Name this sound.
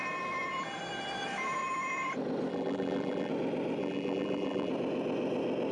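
RC vehicle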